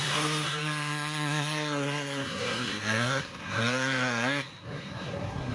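Enduro dirt-bike engine held at high revs, its pitch dipping and picking up again about three seconds in, then dropping away abruptly near four and a half seconds in.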